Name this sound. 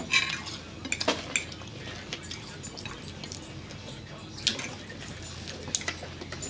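fork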